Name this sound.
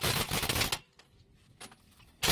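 impact wrench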